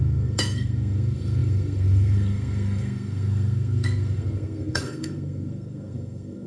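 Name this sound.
cutlery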